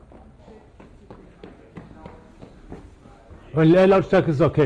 Der Leerstand spricht, Bad Orb - Complaints
While preparing his shop (putting out commodities) he states that the voice of the radio disturbs him. Binaural recording.